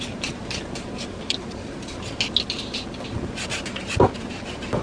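Vegetable peeler scraping peel off a potato and then a carrot: a series of short, quick scrapes, with one louder knock a little after four seconds in.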